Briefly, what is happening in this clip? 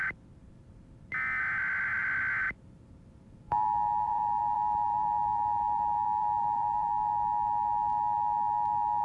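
Emergency Alert System interruption of a radio broadcast, signalling a severe thunderstorm warning.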